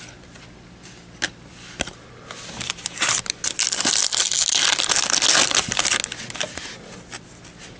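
Foil wrapper of a 2016 Panini Certified football card pack crinkling and tearing as it is ripped open by hand. A dense burst of crinkling lasts about three seconds, after a couple of faint clicks.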